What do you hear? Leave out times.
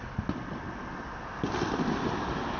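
Distant fireworks going off in sharp single bangs.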